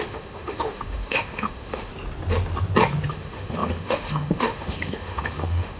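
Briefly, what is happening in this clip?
A person chewing a mouthful of chicken shawarma wrapped in pita, close to the microphone.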